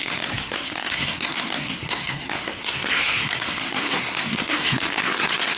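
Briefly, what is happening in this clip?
Fireworks going off in a long, dense crackle of rapid pops.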